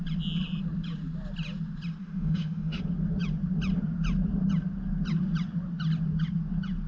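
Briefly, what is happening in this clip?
Fishing reel clicking in a quick, regular series as a hooked bass is reeled in.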